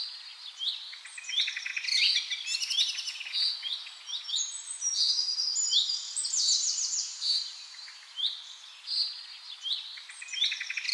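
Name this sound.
birds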